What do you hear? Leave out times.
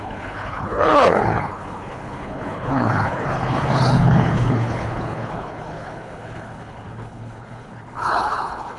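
A man straining and grunting hard while hauling a heavy magnet-fishing catch up on a rope, hand over hand.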